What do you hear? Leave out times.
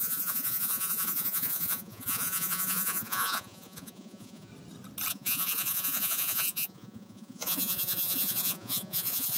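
Brush scrubbing rusty sheet metal, in repeated stretches broken by short pauses.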